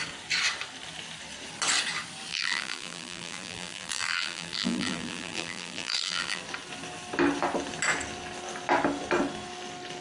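A steel spoon scraping inside a small steel tempering pan as roasted cashews are scooped out of hot ghee, with a faint sizzle of the ghee underneath. From about two-thirds of the way in come four sharp metal clinks that ring on briefly.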